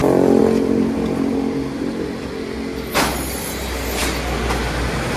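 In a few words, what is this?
metal panels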